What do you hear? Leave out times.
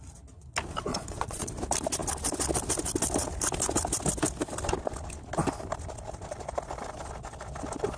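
Metal hand tools clinking, knocking and scraping against engine parts, with scattered stops and starts.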